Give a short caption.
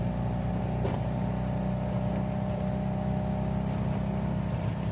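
Tuk-tuk engine running steadily under way, heard from the open rear passenger seat, with a steady low hum and several held engine tones.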